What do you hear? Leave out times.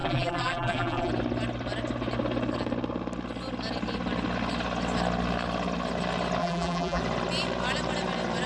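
Helicopter flying overhead: a steady beat of its rotor blades over the drone of its engine, loud throughout.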